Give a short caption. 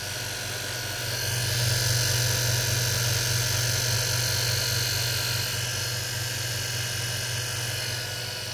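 Motor-driven test bench spinning a Jawa 6 V 40 W motorcycle dynamo: a steady mechanical hum and whir with a fast low pulsing.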